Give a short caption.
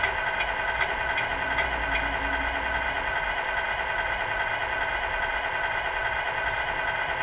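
Tamiya Scania R620 RC truck's built-in sound unit playing a V8 engine idling through the model's small speaker, a steady, even drone.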